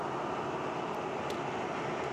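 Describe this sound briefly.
Steady cabin noise inside a Canadair Regional Jet 700 in flight: even airflow and engine noise from its rear-mounted turbofans. A few faint clicks are heard over it.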